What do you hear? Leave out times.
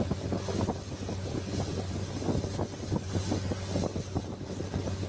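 Longtail boat engine running steadily underway, a low even drone, with wind buffeting the microphone in irregular gusts.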